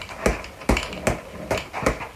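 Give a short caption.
Boxing gloves slapping a floor-to-ceiling ball in quick combinations.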